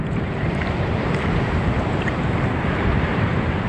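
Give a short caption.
Sea water sloshing and lapping close to the microphone as a steady rushing noise.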